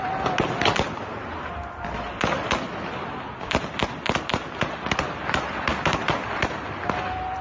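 Heavy gunfire: many sharp shots in quick, irregular strings with short pauses between them. It cuts off near the end.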